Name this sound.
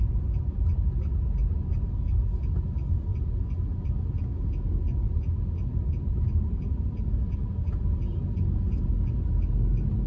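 car interior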